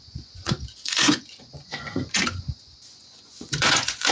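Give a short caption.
Dry tree branches being broken up for firewood: a series of sharp cracks and snaps of dry wood, mixed with dull thuds of wood against the paved ground.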